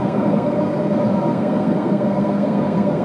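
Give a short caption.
Boeing 777-200 cabin noise at cruise: a loud, steady roar of the jet engines and air rushing past the fuselage, with a few constant hum tones under it.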